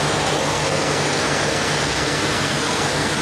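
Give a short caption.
1946 Aeronca Champ's engine and propeller droning steadily in cruising flight, heard from inside the cabin with air rushing past.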